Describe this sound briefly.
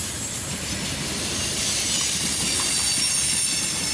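Freight cars rolling past on a curve, their wheels squealing high against the rails in squeals that come and go, over a continuous low rumble of the wheels on the track.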